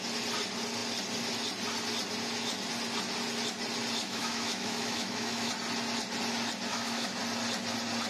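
CNC wire straightening and cutting machine running: a steady mechanical whir with a constant low hum, and faint ticks now and then.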